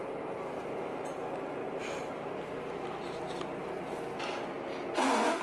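Steady, even rumble of water churning in a bathtub heaped with bubble-bath foam, with a short, loud outburst near the end.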